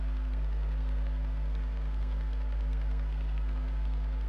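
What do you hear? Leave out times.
Steady electrical hum, typical of mains interference, with a faint static hiss over it and no change throughout.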